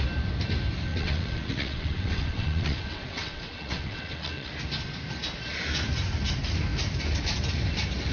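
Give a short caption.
Train passing close by.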